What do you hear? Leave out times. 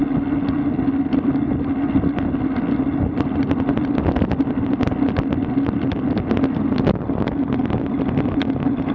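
Wind and road noise from a moving road bike, with a steady low hum underneath and frequent small knocks and rattles from bumps in the road.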